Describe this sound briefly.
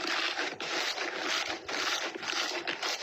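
Slime being squeezed and kneaded by hand in a large tub, giving a dense run of wet crackles and small pops.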